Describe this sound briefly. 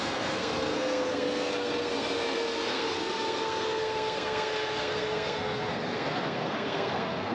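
Boeing 777-300ER's twin GE90 turbofan engines on final approach to land.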